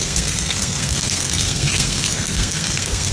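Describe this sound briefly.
Semiya (vermicelli) and its tempering sizzling steadily in an oiled pan on the stove, a soft crackling hiss.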